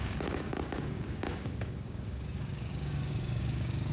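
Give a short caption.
Fireworks display.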